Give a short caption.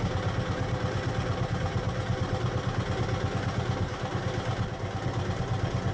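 A boat's engine running steadily, a continuous low drone with a fast, even pulse.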